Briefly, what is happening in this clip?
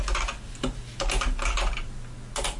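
Computer keyboard typing.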